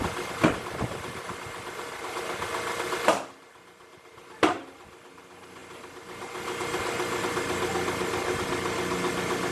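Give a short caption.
Butler HP tire changer running with a steady motor hum while a tire is worked onto an alloy rim, with a few sharp metallic knocks.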